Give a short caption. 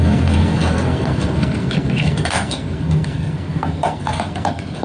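Scattered light clicks and taps of a utensil against a metal baking tin.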